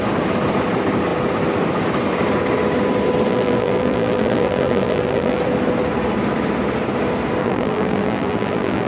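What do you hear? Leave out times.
Old rice mill machinery running: a dense, steady mechanical noise with a constant hum underneath.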